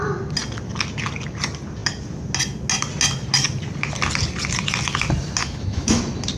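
Metal fork stirring and mashing a wet, chunky paste in a ceramic bowl: irregular clicks of metal against the bowl, about two or three a second, with wet squelching.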